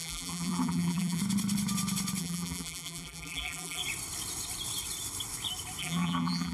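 Male lion giving a long, low call of about two seconds, then a shorter one near the end.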